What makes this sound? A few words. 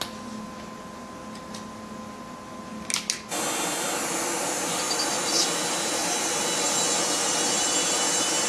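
dental micromotor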